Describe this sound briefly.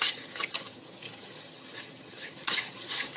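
Small plastic spoon stirring thick candy paste, powder just mixed with water, in a plastic tray.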